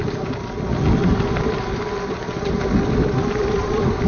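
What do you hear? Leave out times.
Sur Ron X electric dirt bike's motor giving a steady whine under way off-road, over a heavy rumble of wind buffeting the microphone and the tyres on rough ground, with a few clicks and knocks.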